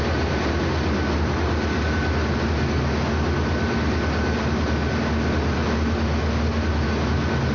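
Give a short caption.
Steady machinery noise of a ship's engine room: a deep, even hum with a faint high whine running over it.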